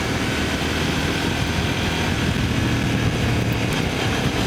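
CFMOTO IBEX 800's 799 cc parallel-twin engine running at a steady road speed in third gear, with wind rushing over the on-bike camera's microphone.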